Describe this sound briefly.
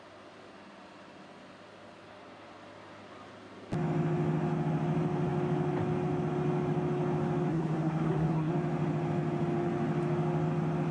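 Tractor engine and earthmoving machinery running as a large tracked tractor pulls a loading scraper.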